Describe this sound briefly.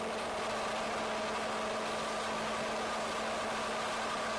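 Motorcycle engine running at a steady cruise, with heavy wind and road noise on the bike-mounted microphone. The engine note holds steady.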